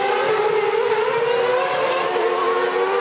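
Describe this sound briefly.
Formula One cars with 2010-spec 2.4-litre V8 engines passing at high revs.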